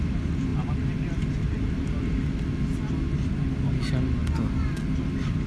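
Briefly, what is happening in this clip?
Steady low rumble inside the cabin of an Airbus A380-800 taxiing after landing, with passengers' voices faintly in the background.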